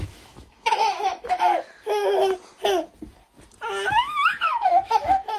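A toddler laughing in two long runs, the first starting about a second in and the second about four seconds in.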